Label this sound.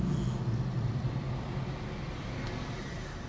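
truck engine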